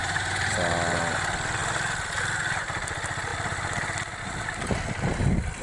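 A small motorcycle engine running steadily at low speed, a low, even putter.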